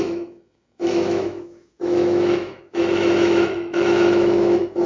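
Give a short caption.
Motors of a motorised pan-tilt antenna tracker turning the dish and Yagi antenna in steps.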